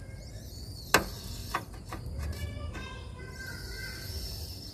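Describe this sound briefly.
Hot soldering iron held on a damp radiator seam: faint sizzling and bubbling as water trapped in the seam boils at the tip, with three light ticks spread through.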